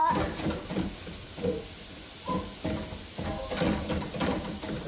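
Ground sausage sizzling in a skillet while a spatula scrapes and knocks against the pan as it is stirred, with a few separate strokes a second or so apart. Right at the start there is a short, loud, high-pitched vocal sound from a child.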